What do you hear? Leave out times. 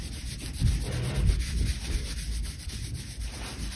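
Blue crayon scribbling back and forth across paper, a faint rubbing scratch as a stripe is coloured in.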